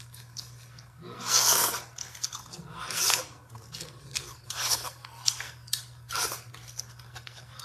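Close-miked eating of beef bone marrow: a metal spoon scraping marrow out of the bone, and chewing in about five loud bursts roughly a second and a half apart, with small clicks between.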